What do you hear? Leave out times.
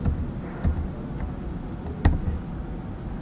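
A few sharp, scattered computer-mouse clicks over a low, steady room hum.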